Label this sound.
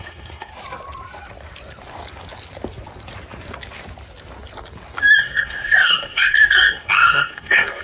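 puppy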